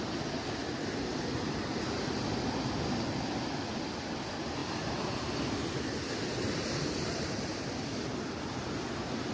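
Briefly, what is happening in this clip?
Sea surf breaking and washing up a sandy beach.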